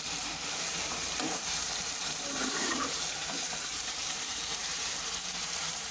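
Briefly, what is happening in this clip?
Meat frying in hot oil with browned onions in an aluminium pot: a steady sizzle. A steel spoon scrapes and knocks against the pot now and then as the meat is stirred.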